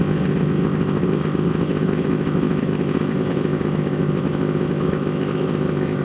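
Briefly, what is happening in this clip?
2010 Triumph Speed Triple's 1050 cc inline three-cylinder engine idling steadily through a Competition Werkes slip-on exhaust.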